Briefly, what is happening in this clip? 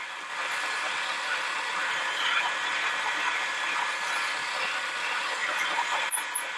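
Harbor Freight mini lathe running under a cut.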